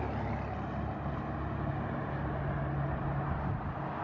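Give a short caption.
Cars passing on a multi-lane city street: steady traffic noise with a low engine hum.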